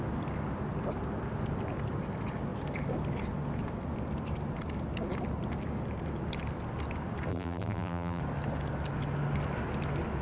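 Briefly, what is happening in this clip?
Several vizsla puppies lapping and slurping wet mush from a metal pan, a busy run of small wet clicks, over a steady low hum.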